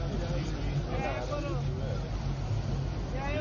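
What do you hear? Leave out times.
A motorboat's engine running steadily under way, a low continuous drone, with voices talking over it.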